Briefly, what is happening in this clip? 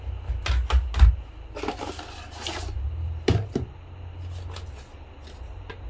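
Cardboard product box being handled and opened: scattered clicks, taps and scrapes of the box flap and packaging.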